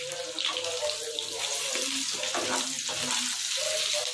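Potatoes, tomatoes and green chillies sizzling in hot oil in a kadai, with a wooden spatula stirring and scraping through them.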